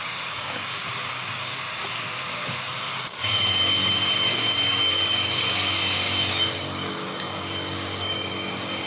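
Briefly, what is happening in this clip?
Angle grinder running with a steady whine, its disc grinding along a cracked plastic car bumper.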